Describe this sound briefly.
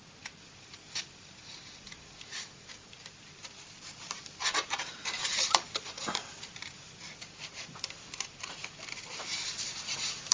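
Small craft scissors snipping around a stamped flower cut from cardstock: quiet, irregular short snips, with a few louder clusters of cuts.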